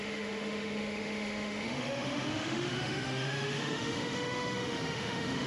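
Truck engine idling, then revving up about two seconds in and held at higher speed, with a slight dip and rise again near the end. The engine is driving a hydraulic pump that is being tested for pressure and flow.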